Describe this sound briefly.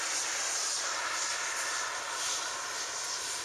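Narrow-gauge steam locomotive working toward the listener, its steam hiss growing louder.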